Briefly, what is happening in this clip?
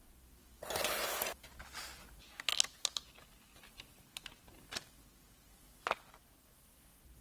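A sharp knock.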